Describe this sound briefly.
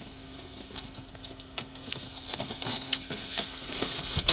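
Irregular taps, knocks and rustling from gear and the camera being handled.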